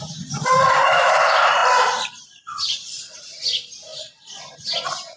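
A rooster crows once, a hoarse crow under two seconds long, followed by a few short, softer clucks and high chirps.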